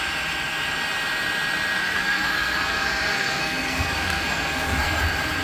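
Artillery Sidewinder X4 Pro 3D printer running a print: a steady whir from its fans with a constant high whine, and the motors driving the print head and bed, with a low rumble added about four seconds in.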